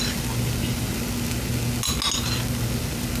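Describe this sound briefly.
Sesame oil poured into a stainless steel pan of frying masala paste, added because the spice powder is starting to stick, with a faint sizzle.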